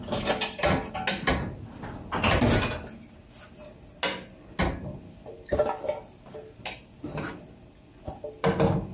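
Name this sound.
wooden spoon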